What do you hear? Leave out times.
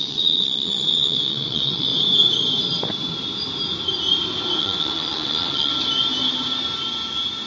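NS Sprinter electric passenger train rolling past on the rails, a high steady squeal from its wheels over the low rumble of the wheels on the track.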